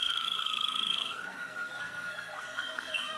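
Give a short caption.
Malinois Waterslager canaries singing: a long, steady whistled note.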